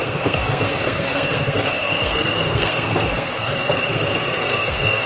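Electric hand mixer running steadily with a high whine, its beaters churning a thick cheese and mayonnaise mixture in a glass bowl.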